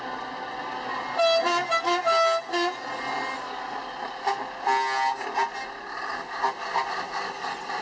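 Truck air horns sounding: a quick run of about five toots about a second in, a longer blast about four and a half seconds in, then a few short toots. Under them runs the steady drone of a running truck, heard from inside the cab.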